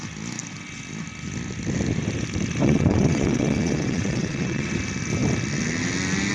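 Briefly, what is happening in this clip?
Radio-controlled scale model Boeing CH-47 Chinook flying low past.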